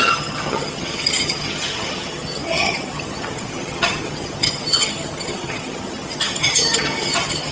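Light metallic clinks and taps of a small hand-forged steel pipe tool with a ring handle knocking against a steel anvil horn. They come scattered, with a quick cluster of clinks near the end.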